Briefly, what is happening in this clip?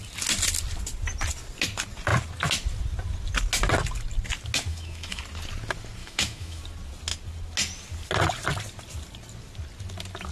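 Pieces of meat being cut up and handled by knife and hand: scattered sharp knocks and clicks mixed with tearing and crinkling noises.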